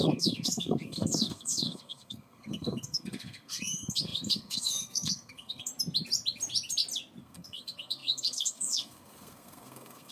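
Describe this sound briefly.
European goldfinch singing.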